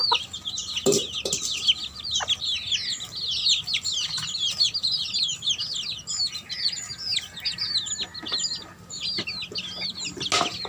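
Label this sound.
water pouring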